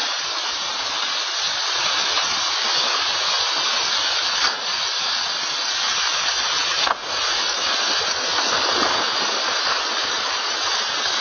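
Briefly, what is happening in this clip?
Steady rushing hiss of a mudslide of wet earth and rain pouring down a hillside, heard through a Nest security camera's microphone.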